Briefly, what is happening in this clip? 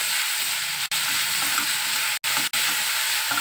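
Chopped onion and garlic sizzling in hot oil in a kadai, a steady hiss, while a flat spatula stirs them and scrapes lightly against the pan.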